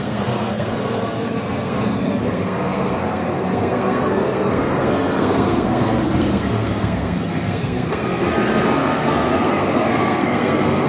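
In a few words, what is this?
race car engine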